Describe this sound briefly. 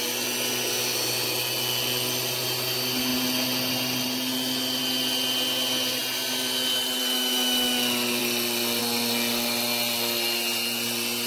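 Small corded electric sander running at a steady medium speed while wet-sanding a plastic headlight lens.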